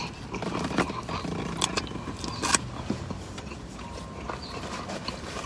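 A person chewing a large mouthful of toasted sandwich close to the microphone, with scattered wet mouth clicks and crunches of thick buttered toast.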